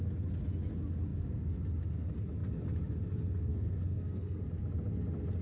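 Airbus A320 on its landing rollout, heard from inside the cabin: a loud, steady low rumble of the engines and the wheels on the runway.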